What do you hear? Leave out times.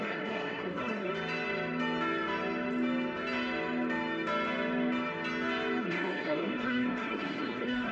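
Full peal of four church bells ringing together, their strikes overlapping in a continuous, even clangour of several pitches.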